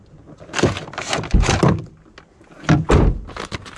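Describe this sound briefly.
A series of close, heavy thuds and knocks in uneven clusters.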